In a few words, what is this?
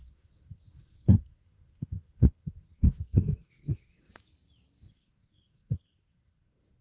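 footsteps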